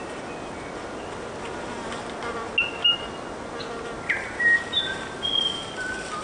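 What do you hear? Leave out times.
New Zealand bellbird singing overhead: scattered phrases of short, clear notes, some sliding down in pitch.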